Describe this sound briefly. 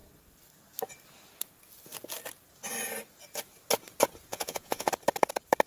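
Cleaver chopping green onions on a wooden cutting board. A few separate knocks come first.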